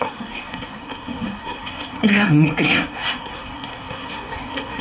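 Two short, muffled vocal bursts from a person with a whole big steamed momo dumpling crammed in the mouth, a little over two and about three seconds in, with faint chewing around them.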